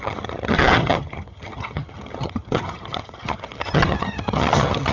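Crunching footsteps on crusty, packed snow, with a loud rustle about a second in and scattered sharp knocks and clicks.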